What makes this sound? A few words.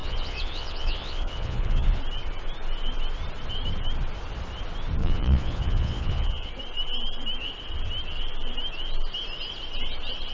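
animal chorus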